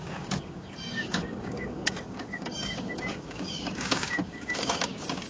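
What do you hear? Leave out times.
Irregular clicks, knocks and light scraping as hands fit a car's factory radio unit and its metal mounting bracket back into the dashboard.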